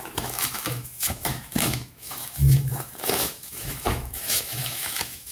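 Pokémon trading cards being flipped through by hand, one card at a time moved from the front of the stack to the back: a quick, uneven run of short snaps and slides of card against card.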